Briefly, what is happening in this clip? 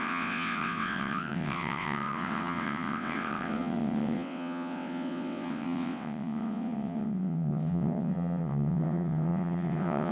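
Rally car engine at high revs, its pitch dropping and climbing again several times as the driver lifts off and shifts through corners. Tyres squeal and skid.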